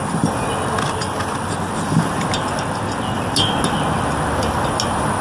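A few light metallic clicks and ticks as a small screwdriver and the chainsaw cylinder knock against the piston rings while the rings are squeezed into the bore, the sharpest click a little past halfway, over a steady background rumble.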